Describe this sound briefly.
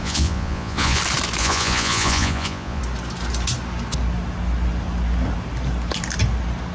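Light handling sounds: plastic bag rustling and scattered clicks and taps of a metal spoon in a bowl.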